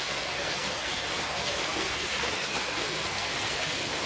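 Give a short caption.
Indoor fountain: water falling in thin streams into a shallow pool, a steady splashing.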